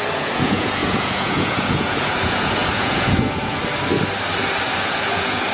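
Waterfall rushing steadily onto rocks, an even hiss of falling water, with a few brief low thumps.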